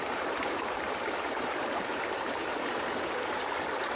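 Shallow river running over a stony riffle: a steady rush of water flowing around rocks.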